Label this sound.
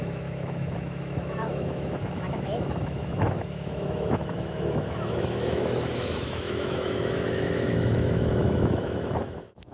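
motorcycle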